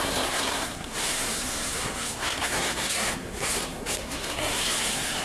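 A dry napkin rubbed along a steel knife blade, a few faint scuffing wipe strokes, clearing oily abrasive sludge off the blade between sharpening stones.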